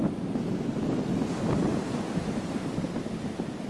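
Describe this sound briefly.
Small waves of the Black Sea breaking and washing up a sandy shore in a steady rush of surf, with wind buffeting the microphone.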